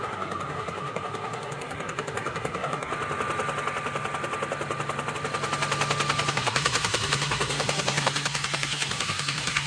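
Robinson R44 helicopter in flight: a fast, even chop of the rotor blades over a steady engine drone and a thin steady whine, picked up by a camera on the tail boom. It grows a little louder about halfway through.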